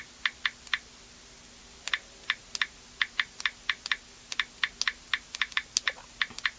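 Typing on a keyboard: a run of quick, sharp key clicks, two to four a second, with a pause of about a second after the first few.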